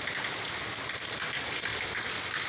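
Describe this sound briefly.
Steady rain falling on a wet concrete rooftop, with many separate drop hits close by over an even hiss.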